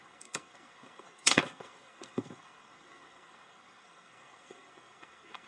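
Hand cable cutters snipping through coiled-steel bicycle brake cable housing: one sharp snap about one and a half seconds in, after a small click, then a lighter knock.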